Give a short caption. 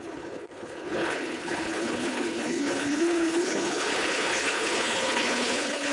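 Countertop blender running on a thick avocado, coconut-milk and cacao pudding mix.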